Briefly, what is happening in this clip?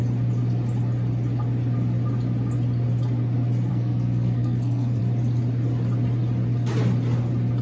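Large floor-standing planetary mixer running steadily at low speed, its paddle beating thin cheesecake batter in a steel bowl: an even motor hum.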